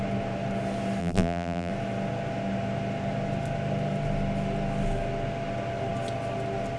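Steady electrical hum, with a light click of cards being handled about one and a half seconds in and a few faint ticks near the end.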